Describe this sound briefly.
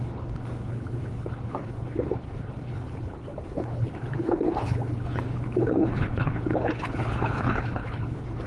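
Small waves lapping and splashing against shoreline rocks.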